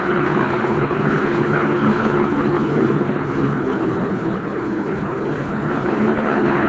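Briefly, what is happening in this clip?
Speedway motorcycle's single-cylinder methanol engine running steadily, its pitch wavering slightly up and down as the bike is ridden round the track.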